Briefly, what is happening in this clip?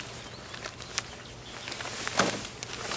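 A bag of fine play sand handled and poured into the hopper of a push broadcast spreader, with rustling and a few sharp knocks.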